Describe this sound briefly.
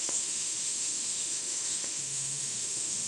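Steady high hiss of oil sizzling in a frying pan.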